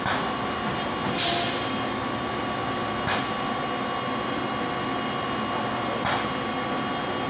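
Robotic bending cell running: a Yaskawa robot arm working an SB 90x8A MRV bender gives a steady machine hum with a couple of held tones. It is broken by three sharp clunks about three seconds apart and a short hiss about one and a half seconds in.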